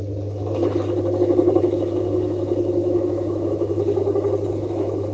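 Homemade woodworking lathe running with a steady motor hum while a hand-held graver cuts a groove into a spinning aluminium billet; the cutting noise comes in about a second in and carries on steadily.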